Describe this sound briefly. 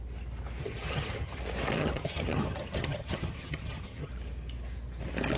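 Paper towel being torn and crinkled as it is handled, in rustling bursts.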